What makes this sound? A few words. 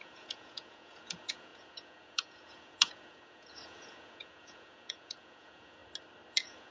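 clicks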